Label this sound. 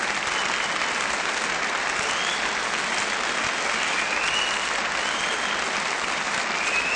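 crowd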